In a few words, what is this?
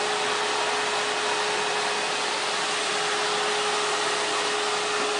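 appliance motor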